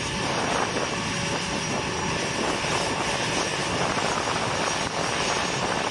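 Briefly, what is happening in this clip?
Steady, loud jet-aircraft engine noise, a continuous roar without pauses.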